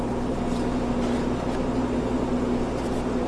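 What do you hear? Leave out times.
Steady machine hum with a constant low tone, with a few faint light taps as macarons are set into a paper box.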